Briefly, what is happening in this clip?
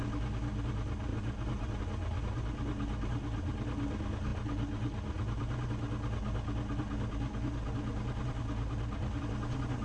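Bass boat outboard motor running, heard close up.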